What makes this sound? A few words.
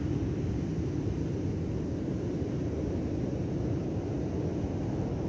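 surf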